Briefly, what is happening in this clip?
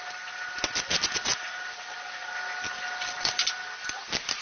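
Hand ratchet clicking in short runs, with light metal clinks, as bolts are undone from an engine's timing-chain front cover. The clicks come in several separate bursts.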